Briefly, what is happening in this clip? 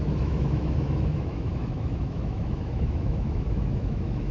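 Low rumble of vehicle engines on a street.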